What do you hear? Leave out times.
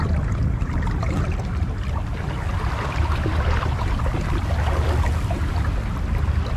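Water lapping and trickling against the hull of a small wooden sailing boat under way, over a low rumble of wind on the microphone.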